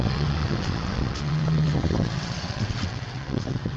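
Small pickup truck's engine running close by, a steady low hum over steady outdoor noise, weakening after about two seconds.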